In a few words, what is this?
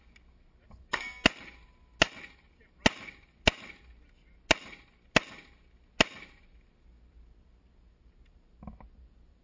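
rifle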